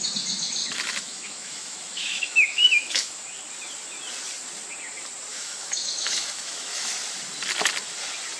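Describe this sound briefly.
Outdoor grassland ambience: scattered bird calls, short chirps and a couple of rising whistles, over a steady high hiss, with occasional short rustles and snaps.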